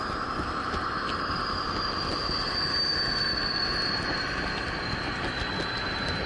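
Simulated class 218 diesel engine sound from an ESU LokSound 5 decoder, played through the original Märklin loudspeaker of an H0 model locomotive as it runs, mixed with wheel and track noise. A high whine rises a little around the middle and then sinks.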